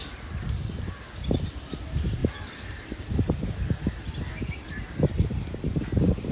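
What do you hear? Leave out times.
Birds calling, crows cawing among them, over a steady high pulsing drone and frequent low thuds of wind buffeting the microphone.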